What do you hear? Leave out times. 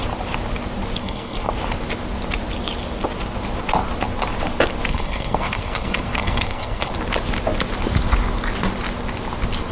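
A person biting and chewing a slice of pizza, picked up close on a clip-on lapel microphone: many small, irregular mouth clicks and smacks.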